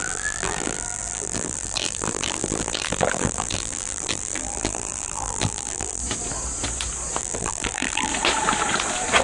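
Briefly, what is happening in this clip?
Outdoor ambience around a wood cooking fire: scattered sharp crackles and knocks from burning and handled firewood, footsteps, and a steady high hiss, with a few short animal calls.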